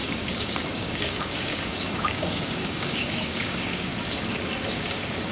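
Giant panda chewing bamboo: irregular crunching and rustling of leaves and stems, with a sharp click about five seconds in.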